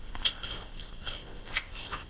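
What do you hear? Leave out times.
Close-miked biting and chewing of spicy latiao gluten sheets: a steady run of short, sharp, wet mouth clicks and smacks.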